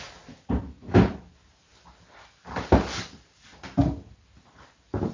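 Dull knocks and thumps from hands handling the open Indesit condenser tumble dryer's door and plastic front panels, about five, irregularly spaced.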